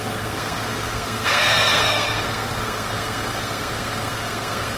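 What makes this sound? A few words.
breath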